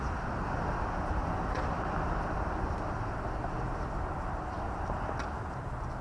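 A tennis racket strikes the ball on a serve with one sharp pop about five seconds in, and a single sharp tap comes a few seconds earlier. Both sit over steady outdoor background noise.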